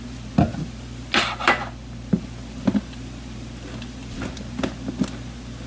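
Metal spoon clicking and tapping against the bowl while stirring thick, sticky slime, about eight sharp knocks at uneven intervals, the loudest about a second in.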